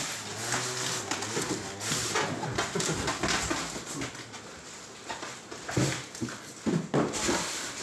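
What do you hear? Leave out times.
Packing noise: scattered knocks, rustling and scraping as durian is packed into styrofoam boxes.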